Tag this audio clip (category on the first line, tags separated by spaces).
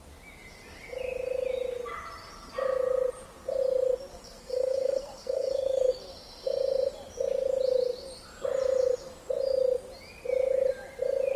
Soundscapes > Nature
birds birdsong field-recording forest nature spring turtle-doves